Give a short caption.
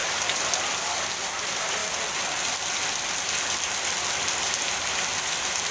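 Torrential rain falling steadily on a paved street and rooftops: a dense, even hiss with no let-up.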